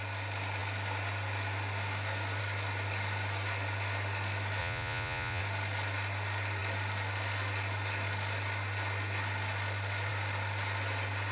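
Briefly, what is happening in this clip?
7045 milling machine switched on and running steadily at low spindle speed, with a low electrical hum under the motor and gearhead noise. The cutter is turning but not cutting the pinion shaft, because the y-axis was moved the wrong way.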